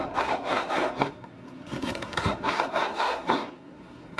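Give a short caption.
Knife slicing a red bell pepper into strips on a wooden cutting board, with rapid cuts knocking on the board.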